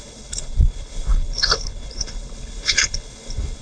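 A few faint computer mouse clicks, scattered and brief, the clearest about one and a half seconds in and near three seconds, with a couple of soft low thumps in between.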